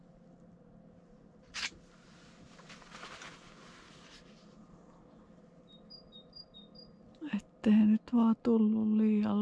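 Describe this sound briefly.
Rustling and crinkling of a foil vapour barrier with scattered clicks as tape is pressed along its seams, under a steady low hum.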